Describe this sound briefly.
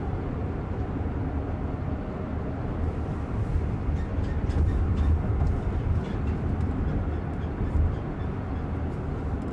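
Steady low rumble of tyres and road heard inside the cabin of a Waymo Jaguar I-PACE electric car cruising along, with no engine sound.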